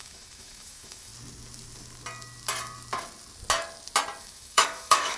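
Diced potatoes and onions sizzling on the steel top of a Blackstone griddle, with metal spatulas scraping and tapping on the griddle surface in a run of short strokes through the second half.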